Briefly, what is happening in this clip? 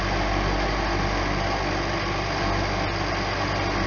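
Lagun vertical milling machine running a 3/8-inch carbide end mill at about 600 rpm, side-milling a bracket under its servo power feed: a steady machine hum.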